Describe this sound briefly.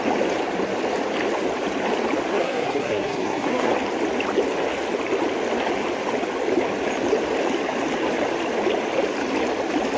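Steady rush of creek water flowing over a low rock barrier.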